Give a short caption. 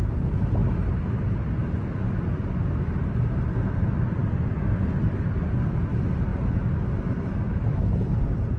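Steady road and engine noise of a car driving, a dense low noise with no breaks.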